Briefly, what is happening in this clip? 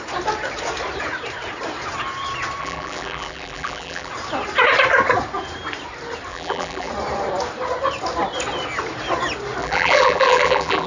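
A flock of caged brown laying hens clucking, with three louder bouts of calling.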